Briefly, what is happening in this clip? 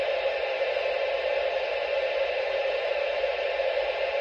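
Steady hiss of television static from a set receiving no broadcast signal.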